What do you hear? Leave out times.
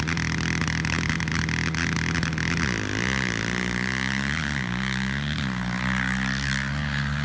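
A Kawasaki KFX450 ATV's single-cylinder four-stroke engine and a side-by-side UTV idle at the drag-strip start line.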